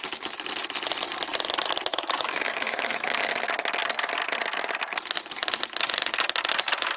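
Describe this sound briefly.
Many balls and marbles rolling and clacking against each other down a water-filled bamboo trough and transparent pipes.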